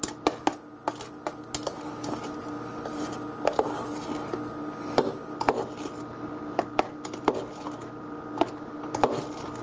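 A utensil stirring and folding egg-white whipped cream by hand in a tall plastic blender cup, with irregular taps and scrapes against the cup, a few a second. A steady hum runs underneath.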